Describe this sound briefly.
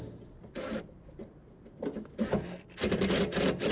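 DeWalt 20V cordless impact driver with a long extension bit running in several short bursts, amid clicks and clatter of tools and parts being handled.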